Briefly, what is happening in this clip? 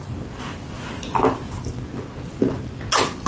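Close-up biting and chewing of a hard, dry, dark-grey chunk. Sharp crunches come irregularly, a few loud bites among many softer chews.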